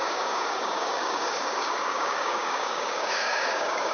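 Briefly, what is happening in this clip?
Steady rush of stream water with a few small clicks and knocks.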